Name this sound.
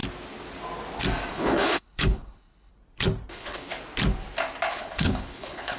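clock ticking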